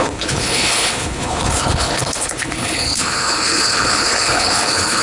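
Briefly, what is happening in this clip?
Crimping pliers clicking and wires rustling as a ring terminal is worked onto a cable end.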